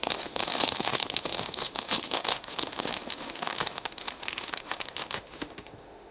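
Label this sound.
wrapper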